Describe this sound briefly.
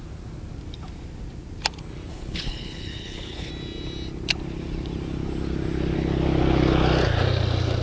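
A motor engine passing close by.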